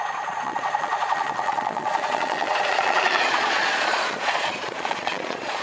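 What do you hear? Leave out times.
Freightliner Class 66 diesel locomotive and its long intermodal container train passing close by: the sound grows as the locomotive nears.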